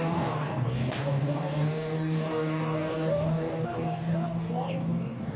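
Banger racing car engines running on the track in a steady drone, with one sharp bang about a second in.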